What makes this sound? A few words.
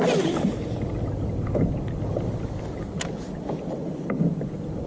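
kayak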